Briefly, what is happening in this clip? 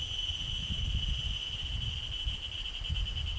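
Cicada calling.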